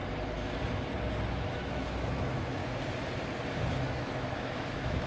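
Steady low background rumble and hiss with no distinct knocks or clicks.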